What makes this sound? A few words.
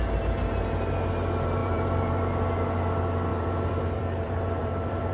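diesel locomotive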